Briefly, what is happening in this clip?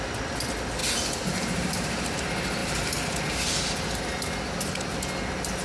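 CSX diesel-electric locomotives running in a yard, a steady low engine rumble.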